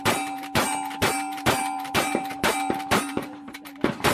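Rapid revolver shots, about two a second, each met by the clang of steel targets, which keep ringing in steady tones between shots.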